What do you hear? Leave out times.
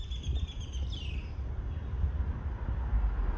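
A bird calls.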